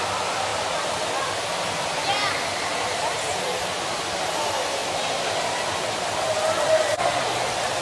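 Indoor water park hall ambience: a steady wash of running water under the chatter of many people.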